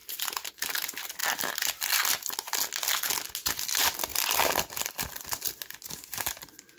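Foil wrapper of a Panini Mosaic basketball card pack crinkling as it is handled and torn open: a dense run of crackles, loudest about four and a half seconds in.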